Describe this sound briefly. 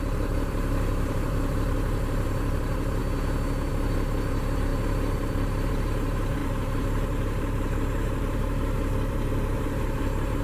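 Mack MP7 inline-six diesel idling steadily, heard from inside the truck's cab.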